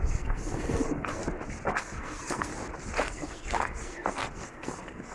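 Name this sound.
bird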